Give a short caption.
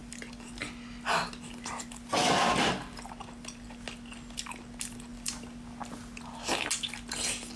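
Close-up chewing and biting of a whole octopus: many short, wet clicks and smacks at the mouth.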